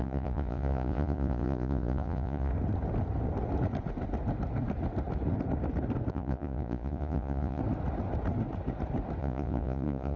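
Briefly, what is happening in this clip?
LEGO train running on plastic LEGO track, its motor and wheels making a steady, loud rattling rumble, heard close up from a camera riding on the train.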